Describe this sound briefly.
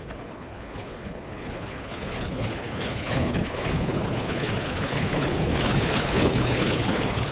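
Wind rushing over the camera's microphone and tyres rolling fast over a gravel track on a Merida mountain bike descending, with small knocks and rattles from the bike.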